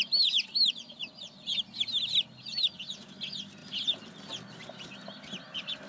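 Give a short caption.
A brood of Silkie chicks peeping continuously: rapid, high-pitched cheeps from several birds at once, overlapping without pause.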